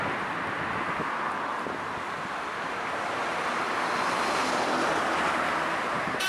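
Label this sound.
car horn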